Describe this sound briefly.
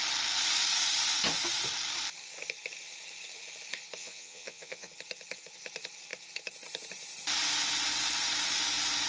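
Sliced mushrooms, green onion and garlic sizzling in olive oil in a nonstick frying pan while a wooden spatula stirs and scrapes them. It opens with a string of sharp clicks from utensils against the pan.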